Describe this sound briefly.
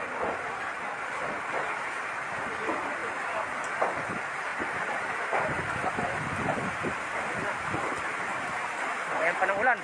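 Steady rushing noise at a building fire, with scattered short distant shouts.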